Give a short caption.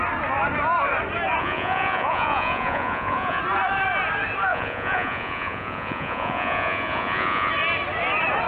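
Many overlapping voices shouting and calling out on a lacrosse field, short indistinct yells from players, sidelines and a sparse crowd, with no clear words.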